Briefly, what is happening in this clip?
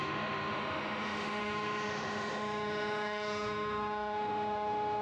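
Sedgwick spindle moulder running with a steady humming tone from the spinning cutter block. Three stretches of cutting noise.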